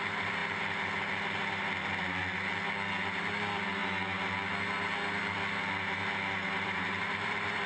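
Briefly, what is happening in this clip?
Quadcopter's electric motors and propellers buzzing steadily at close range from the onboard camera, the pitch wavering slightly as the throttle changes.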